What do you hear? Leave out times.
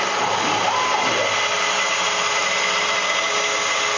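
Rong Fu RF-45 milling machine converted to CNC, running a program: the spindle runs steadily while the stepper motors that drive the axes whine, their pitch gliding up or down as moves start and stop.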